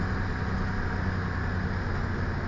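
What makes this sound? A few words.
bus engine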